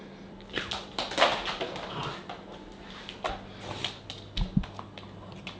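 A dog's claws clicking and paws tapping on a vinyl floor as it goes after a small toy football: scattered light taps, with a duller thump about four and a half seconds in.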